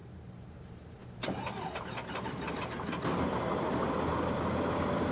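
A fuel-injected light-aircraft piston engine is cranked by its electric starter from about one and a half seconds in. It catches about two seconds later and runs steadily, heard from inside the cockpit. The start is made with the throttle cracked and the mixture in idle cutoff, with the iStart computer-controlled injection supplying the starting fuel.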